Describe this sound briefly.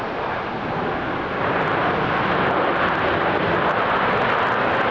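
Boeing 787-10 Dreamliner's jet engines on its landing rollout.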